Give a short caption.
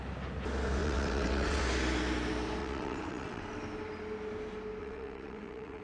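City bus running: engine rumble and a steady hum.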